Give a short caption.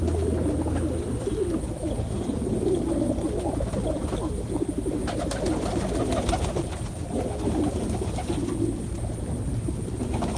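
Barless pouter pigeons cooing continuously in a low, warbling murmur.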